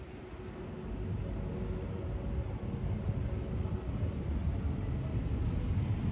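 Busy city-street traffic ambience: a steady low rumble of passing vehicles that grows steadily louder.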